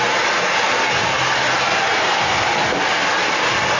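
Handheld hair dryer running steadily, blowing air onto hair as it is styled.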